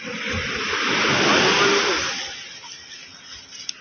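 A wave washing up the beach: a swelling hiss that builds for about a second and a half and then fades away.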